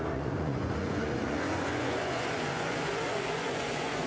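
Pack of dirt super late model race cars running their V8 engines at racing speed around the track. The sound grows brighter from about halfway as a car comes past close by.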